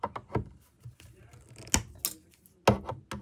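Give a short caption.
High-leverage diagonal cutters snipping the overhanging ends of stainless steel frets flush with the fretboard edge.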